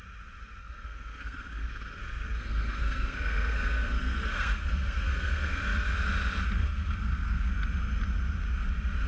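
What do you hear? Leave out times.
Honda Africa Twin CRF1000L motorcycle on the move: heavy wind rumble on the microphone over its parallel-twin engine.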